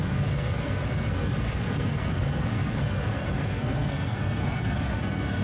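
Steady low roar of a glassblowing hot shop's gas-fired furnace and fans, even and unbroken.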